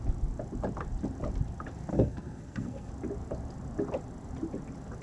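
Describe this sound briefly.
Small waves lapping and slapping against a boat's hull, an irregular patter of light splashes and knocks over a low wash of wind and water.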